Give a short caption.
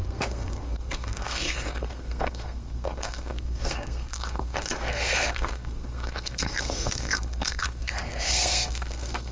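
A person biting, crunching and chewing fried chicken leg pieces in curry and folded roti, with many sharp mouth clicks.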